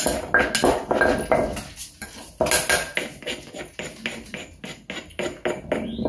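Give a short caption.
Wooden pestle pounding vegetables in a clay mortar, with a spoon knocking and stirring among them: a long run of quick knocks.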